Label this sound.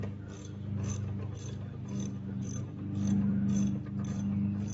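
ratchet wrench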